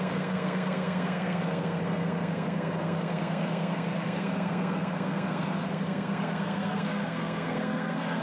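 A steady low engine hum, running at an even speed without rising or falling.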